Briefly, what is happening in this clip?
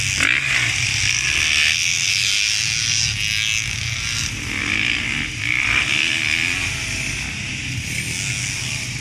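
Several motocross dirt bikes running on the track, their engines rising and falling in pitch as the riders open and close the throttle.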